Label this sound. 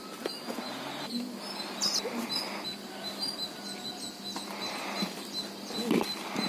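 voices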